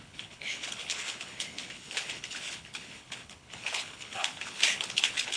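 Wrapping paper and gift packages rustling and crinkling in irregular bursts as the presents are handled and moved about.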